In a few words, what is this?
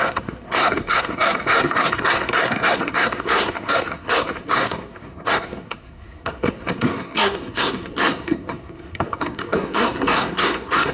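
ratchet wrench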